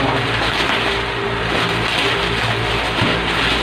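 Bubble-wrap packaging crinkling as it is cut open with scissors and pulled apart. There are four sharp crackles about a second apart over a steady low hum, and the last one is the loudest.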